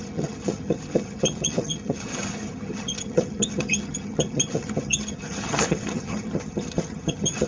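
Marker writing on a whiteboard: a string of faint, short squeaks and ticks as numbers are written, over a low steady hum.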